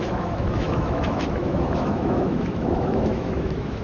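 Steady rain with a low rumble of wind on the microphone, and a few sharp clicks in the first second or so.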